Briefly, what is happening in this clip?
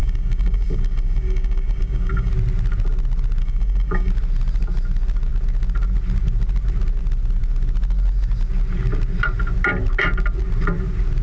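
Small boat at sea.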